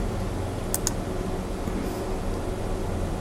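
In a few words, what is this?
mouse click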